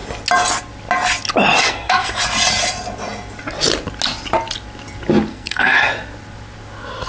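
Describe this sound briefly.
Close-miked slurping and gulping of ramyeon broth, drunk straight from a thin aluminum ramyeon pot and from a wooden spoon. Short clicks and knocks come from the spoon against the metal pot between several long slurps.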